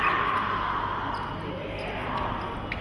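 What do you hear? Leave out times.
Fencers' footwork on the piste: shoes thumping and stamping.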